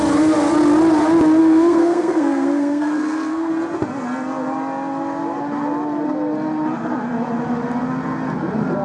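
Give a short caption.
Drag racing cars launching from the line and accelerating hard down a quarter-mile strip, the engines revving high.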